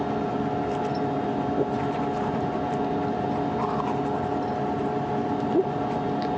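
Steady hum of space station cabin fans and equipment, many steady tones with one strong tone standing out. Faint scratchy toothbrush strokes come and go over it.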